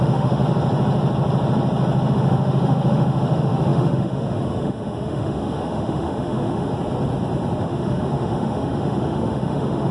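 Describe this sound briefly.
Steady engine and road noise heard inside a moving vehicle at highway speed.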